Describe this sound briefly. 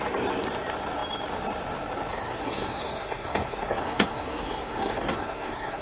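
Steady high-pitched drone of insects in the forest.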